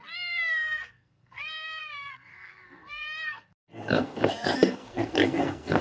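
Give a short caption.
A string of different animal sounds one after another.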